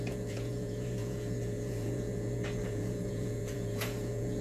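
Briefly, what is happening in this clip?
Steady low electrical hum.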